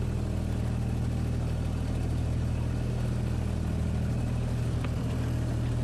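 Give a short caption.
Motorboat engine running at a steady, unchanging speed: a loud, even low hum.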